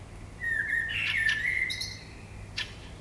Soundscapes > Nature
A beautiful morning concert by birds - 16.04.2017 - Haar - Germany
A wonderful morning concert of blackbirds, crows, magpies, sparrows, and other birds in a park at a psychiatric hospital in Haar near Munich. I placed it on the terrace during my night shift and did some light post-processing -I removed a few background noises and increased the level slightly to hear the other birds in the background a little bit better. The recording was made on April 16, 2017, between 5 and 6 a.m. Sometimes you can faintly hear the cars of the staff arriving for the early shift. At other times, it sounds more like wind. After about 30 minutes, a little rain starts occasionally. I haven't edited it otherwise, so you can enjoy the entire concert. Enjoy! If anyone would like to send me the results of their use of this unique avian concert, I would be delighted. If not, that's perfectly fine too. All the best and enjoy the sounds of these lovely birds.
Field-Recording, Birdsong, Birds, Peaceful, Blackbird, Park, Nature, Morning